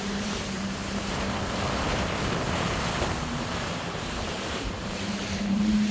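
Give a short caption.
Jet ski engine running at a steady drone underway, with water rush and wind buffeting the microphone.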